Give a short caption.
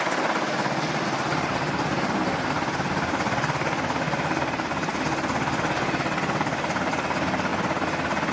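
Steady aircraft engine noise on a carrier flight deck.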